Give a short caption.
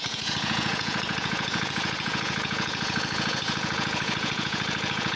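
Small engine of a portable water pump running steadily with a rapid firing beat as it pumps water out of the pond.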